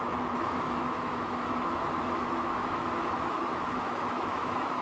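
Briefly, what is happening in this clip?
Montreal metro Azur (MPM-10) rubber-tyred train running at speed, heard from inside the car as a steady loud rumble with a steady hum.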